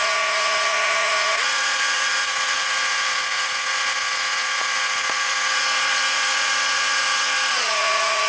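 Electric power tool motor running steadily with a whine over a hissing rush as it works the steel; its pitch steps up about one and a half seconds in and drops back near the end.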